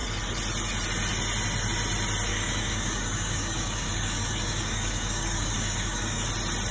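Ninja Air Grill AG301's convection fan running steadily during cooking: a loud, even whoosh with a low hum underneath.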